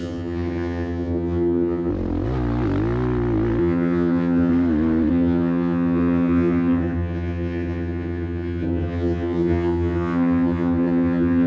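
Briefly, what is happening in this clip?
Dirt bike engine heard from the rider's helmet camera, its revs rising and falling repeatedly as the throttle is opened and rolled off through the sand.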